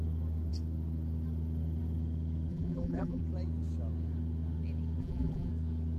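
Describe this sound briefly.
Cabin drone of a twin-turboprop airliner climbing after takeoff: a steady, loud propeller and engine hum with several even tones layered over a low rumble, holding constant throughout.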